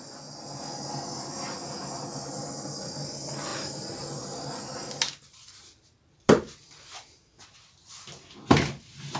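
Handheld butane torch hissing steadily for about five seconds as it is passed over a wet acrylic paint pour, then cutting off suddenly. A few sharp knocks follow.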